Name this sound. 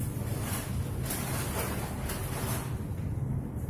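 hand tool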